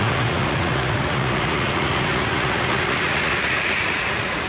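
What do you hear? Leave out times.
The GEnx jet engines of a Boeing 747-8 running, a steady rushing noise.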